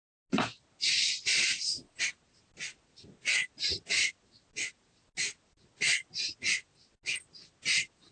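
Bhastrika (bellows breath) pranayama: a string of short, forceful breaths in and out through the nose, about two a second, each a sharp hiss.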